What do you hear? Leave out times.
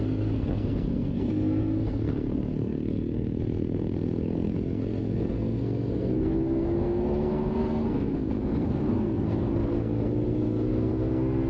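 Thumpstar 140 pit bike's single-cylinder four-stroke engine heard from the rider's seat while riding.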